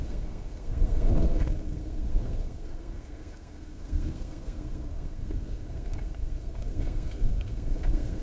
Dungeness, Romney Marsh, UK - Blustery Resonance
Miniature microphones inside plastic waste on the beach. Wind.
England, United Kingdom, 17 September 2010, 17:18